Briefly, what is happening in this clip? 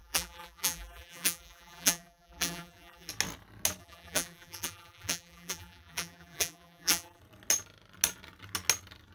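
Two 3D-printed Beyblade spinning tops knocking against each other as they spin in a plastic stadium.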